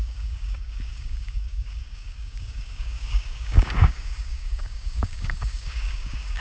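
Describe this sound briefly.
Wind buffeting an action camera's microphone during a snowboard run, a steady low rumble.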